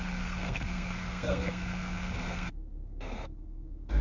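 Title-sequence soundtrack: a steady, dense noisy roar that cuts out sharply under three seconds in, followed by a couple of short choppy pulses as the logo lands.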